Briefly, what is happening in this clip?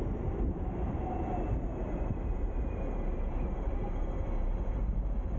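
Hong Kong double-decker tram running along street tracks, heard from on board: a steady rumble of steel wheels on rail and the running gear.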